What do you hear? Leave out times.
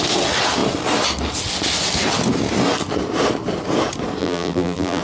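Thick freezer frost crunching and crackling under gloved hands as it is dug and scraped from the walls of a chest freezer.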